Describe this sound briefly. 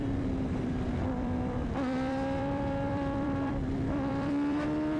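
Kawasaki ZX-10R inline-four engine under hard acceleration: the revs climb, dip and climb again.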